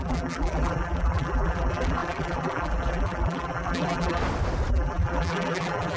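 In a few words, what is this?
waves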